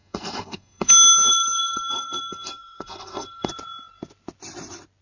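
A single bright metallic ring, like a small bell, struck about a second in and dying away over about three seconds, with a fainter ring of the same pitch near the end. Faint scraping and clicking from work at the kitchen counter runs around it.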